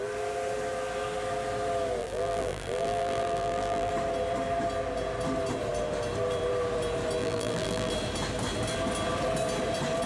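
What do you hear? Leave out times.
Chinese QJ 2-10-2 steam locomotive's chime whistle, blown in long blasts with brief breaks in which the pitch sags. The locomotive passes at speed.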